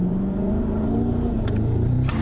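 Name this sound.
car engine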